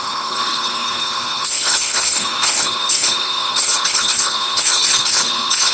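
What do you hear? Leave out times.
Electric chainsaw-chain sharpener with its grinding wheel spinning at a steady hum.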